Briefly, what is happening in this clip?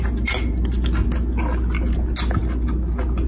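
Chewing a mouthful of crunchy cabbage slaw.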